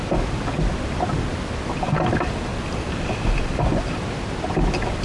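Water slapping and splashing around a small boat's hull, in irregular short knocks, the loudest about two seconds in.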